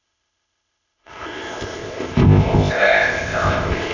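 Silence, then the sound of a large sports hall fades in; a little past halfway a single sharp thud rings out with an echo through the hall, followed by voices.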